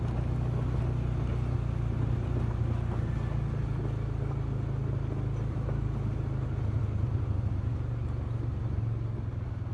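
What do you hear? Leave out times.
Dirt bike engine running at low, steady revs as it rolls down a trail.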